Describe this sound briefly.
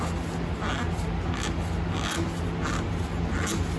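Mechanic's glove rubbing and scraping on a spin-on oil filter's can as the filter is hand-tightened about three-quarters of a turn past seated, a run of faint, irregular scrapes over a steady low hum.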